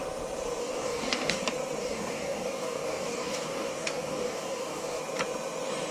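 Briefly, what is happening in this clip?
Steady workshop hum, with a few faint, light clicks of a hand screwdriver and small screw as the screw is threaded into a new microswitch on a Tesla Model S door handle assembly.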